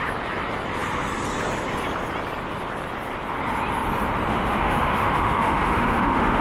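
Street ambience beside a main road: a steady hum of motor traffic, with an engine noise growing steadily louder over the last few seconds.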